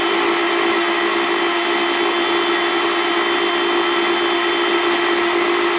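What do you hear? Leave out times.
Electric blender motor running steadily at one unchanging pitch, churning whipping cream that is thickening toward butter.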